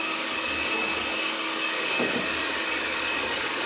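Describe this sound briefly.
Electric hand mixer running with its beaters in a plastic bowl, whipping cream, a steady motor whine.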